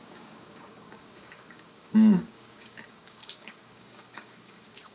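A person biting and chewing a soft chocolate snack cake with cream filling, with faint, quiet mouth clicks. A brief hum from the eater comes about two seconds in.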